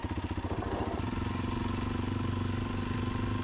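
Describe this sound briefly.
Kawasaki KLX230SM's single-cylinder four-stroke engine, fitted with a Delta Barrel4-S exhaust, running steadily while riding along a gravel track.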